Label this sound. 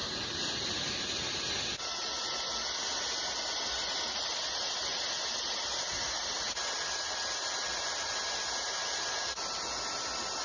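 hair dryer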